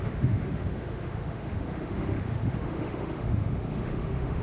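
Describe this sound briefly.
Low rumble of a distant jet airliner's engines as it rolls along the runway, mixed with wind gusting on the microphone.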